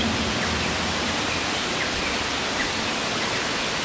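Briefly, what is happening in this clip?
Steady outdoor background hiss.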